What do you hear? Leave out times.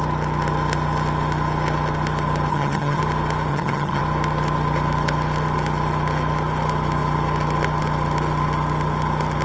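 Stick-welding arc from an eighth-inch 7018 electrode crackling steadily through a flat fillet weld, over the steady running of a Lincoln Ranger engine-driven welder under load.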